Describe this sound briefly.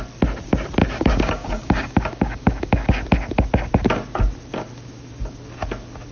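Stylus tip tapping and clicking on a tablet screen during handwriting: a quick, uneven run of sharp taps.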